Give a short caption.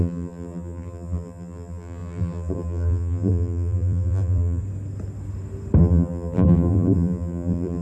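Distant aerial fireworks bursting: irregular dull booms and pops, some in quick clusters.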